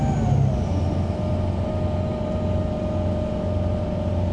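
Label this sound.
bus engine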